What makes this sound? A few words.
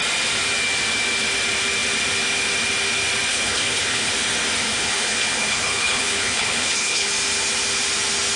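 CNC router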